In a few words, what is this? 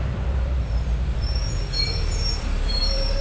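bus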